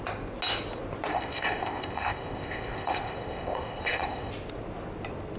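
Metal spoon scraping and clinking against a stainless steel mixing bowl while stirring a thick chive sauce. The clinks are sharp and irregular, about ten of them, and one near the start rings out.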